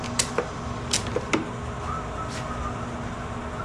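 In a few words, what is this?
tools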